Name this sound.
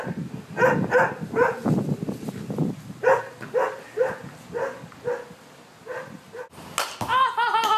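dog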